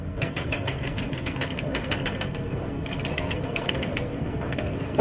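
Hand-crank metal flour sifter being turned, its agitator rasping against the mesh in a rapid, even run of clicks, about six a second, pausing briefly about three seconds in. A brief louder knock comes near the end.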